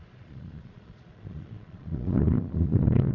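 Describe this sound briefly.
Wind buffeting the camera microphone as an irregular low rumble.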